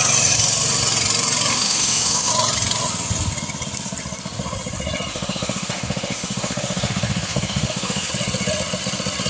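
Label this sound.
engine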